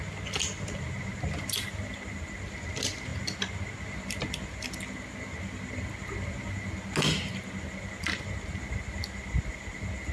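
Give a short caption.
Boiled green mussel shells clicking and clacking as they are handled and pried open by hand, with scattered sharp clicks.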